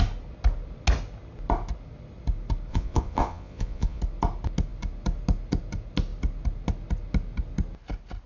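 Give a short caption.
Kitchen knife chopping on a cutting board.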